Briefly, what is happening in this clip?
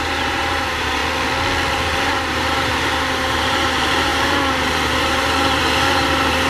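John Deere farm tractor's diesel engine running steadily under load while it pulls a disc harrow through tilled soil, growing steadily louder as it comes closer.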